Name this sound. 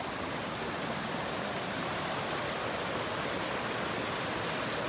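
stream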